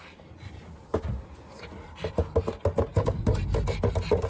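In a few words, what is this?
snow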